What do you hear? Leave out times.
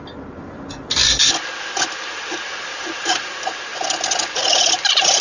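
Hand hacksaw cutting kerf slots into a metal pick blank clamped in a steel vise.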